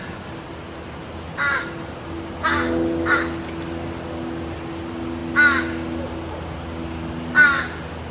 Montreal: Cimitiere de Notre-Dame-des-Neiges - Cimitiere de Notre-Dame-des-Neiges
equipment used: Nagra Ares MII
Crows in the cemetry
QC, Canada, 24 July 2008, 16:18